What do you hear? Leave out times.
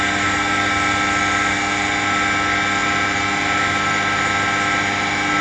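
1512F3 CNC vertical turning lathe running: a steady whine and hum made of several held tones.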